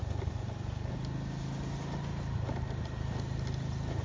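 Motorcycle engine running steadily at low speed.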